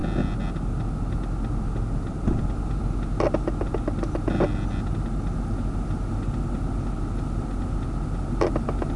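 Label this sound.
construction machinery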